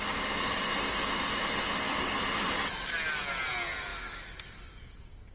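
KitchenAid Artisan stand mixer running with its whisk whipping egg whites and sugar to stiff peaks: a steady motor whine and whisk noise. About two and a half seconds in its pitch starts to shift, and it fades away near the end.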